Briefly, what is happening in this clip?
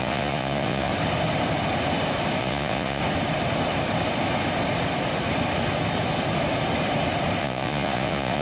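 Steady rushing of a fast-flowing mountain river over rapids, an even, unbroken wash of water noise.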